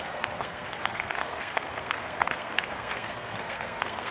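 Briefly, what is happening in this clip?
Irregular crackling and rustling, like dry leaf litter being stirred or stepped on, with many small sharp crackles scattered through it. A faint steady high-pitched tone runs underneath.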